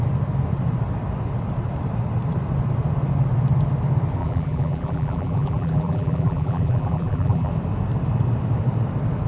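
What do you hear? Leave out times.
Steady high-pitched chirring of crickets, with a low hum underneath.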